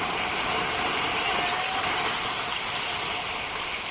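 Steady hiss of choppy sea water and small waves washing at the shoreline, with a faint click about two seconds in.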